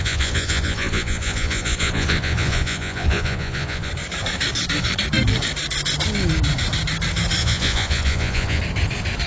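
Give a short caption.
Handheld spirit box sweeping rapidly through radio stations, giving a steady fast-chopped static with brief scraps of radio sound.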